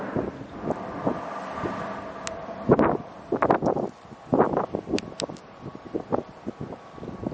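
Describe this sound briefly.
A hand sloshing and scraping through shallow water over sand, with a run of sharp, irregular clicks as smooth glassy stones knock together in the palm.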